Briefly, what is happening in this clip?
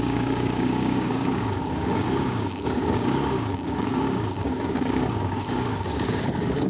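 Motorcycle engine running while riding a dirt track, its pitch rising and falling again and again with the throttle.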